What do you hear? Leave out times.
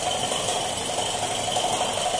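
Air compressor running steadily, feeding a gravity-feed spray gun that hisses as it sprays paint. There is a constant high whine over the hiss.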